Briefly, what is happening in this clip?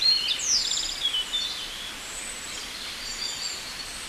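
Small birds chirping and singing, with many short calls, quick pitch glides and trills throughout, over a steady hiss.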